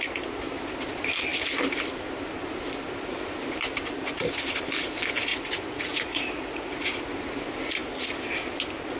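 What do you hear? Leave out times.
Small carving knife slicing thin shavings from a limewood Christmas-tree blank: faint, scattered short cutting and scraping sounds.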